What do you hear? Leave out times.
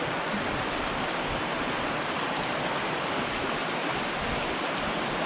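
Mountain river water flowing over rocks into a pool: a steady rush of water.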